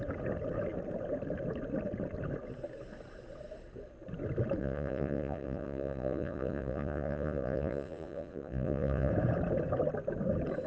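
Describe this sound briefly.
Scuba regulator breathing heard underwater.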